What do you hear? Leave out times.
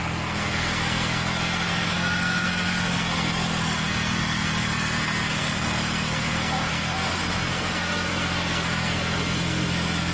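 Kubota compact tractor-loader-backhoe's diesel engine running steadily.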